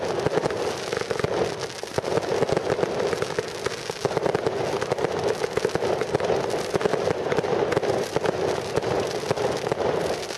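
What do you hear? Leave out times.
Aerial fireworks display.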